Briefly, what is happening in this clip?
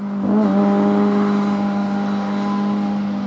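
Racing hatchback's engine at full throttle, its pitch climbing through each gear and dropping at each upshift, several times over.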